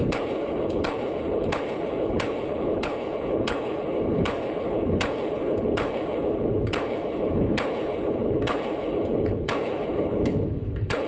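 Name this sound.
pistol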